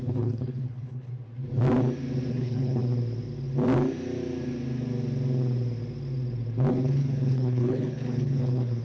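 Exhaust of a Jeep Wrangler JK's swapped-in 5.7 Hemi V8, revved up from idle with the revs wavering. Three sharp throttle blips come about one and a half, three and a half and six and a half seconds in, and it settles back toward idle near the end. A loud V8 exhaust note.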